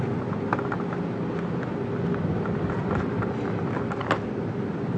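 Small scattered clicks and taps of hard plastic being handled as earbuds are gripped and lifted from a plastic packaging tray, with a sharper click a little under a second in and the loudest click near the end. A steady background hum runs underneath.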